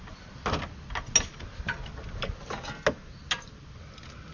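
Steel roller drive chain of a 1996 Polaris Xplorer 300 ATV clinking and rattling in a string of irregular clicks as it is pulled apart at the removed master link and slid off its sprocket.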